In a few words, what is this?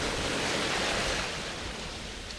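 water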